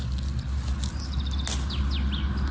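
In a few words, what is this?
birds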